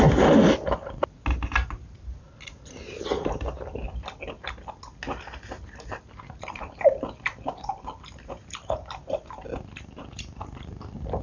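A loud slurp of glass noodles lasting about a second, then close-miked chewing with many small wet mouth clicks.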